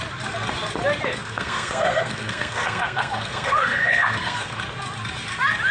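Mixed voices of children and adults chatting and calling out, with high-pitched children's calls about four seconds in and again near the end.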